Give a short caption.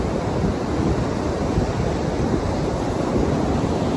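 Ocean surf breaking steadily on a sandy beach, with wind buffeting the microphone and adding a low rumble.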